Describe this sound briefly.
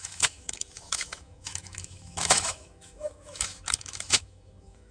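Kitchen handling noises during food preparation.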